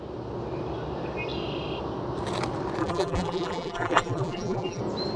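Steady hum of honey bees at an open wooden hive, with a few short high bird chirps and a couple of sharp clicks, the louder one about four seconds in, from the metal hive tool on the wooden frames.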